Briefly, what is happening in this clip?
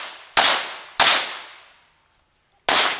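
Six handgun shots.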